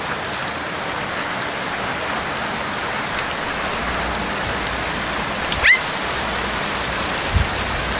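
A small puppy gives one short, high-pitched yip about five and a half seconds in, over a steady hiss.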